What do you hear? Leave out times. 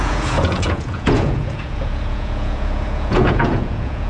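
Front-load garbage truck's diesel engine running steadily under hydraulic load as the arms lift a dumpster over the cab.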